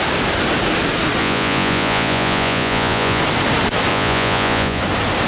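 Hurricane-force wind and heavy rain: a steady, loud rush of noise.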